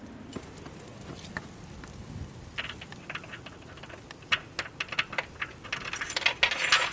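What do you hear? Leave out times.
A bunch of keys jangling and clinking in repeated bursts.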